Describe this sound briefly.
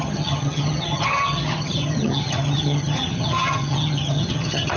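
Chickens clucking and peeping over and over, over a steady low hum, with a few sharp knocks.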